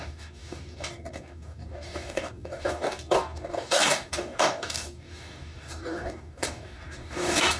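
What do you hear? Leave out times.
A cardboard packing box being worked loose and pulled off the thread stand of an embroidery machine: cardboard rustling and scraping.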